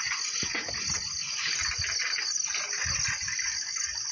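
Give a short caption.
Steady high-pitched insect chorus from the fields, with low rumbling and knocks from wind and the moving camera underneath.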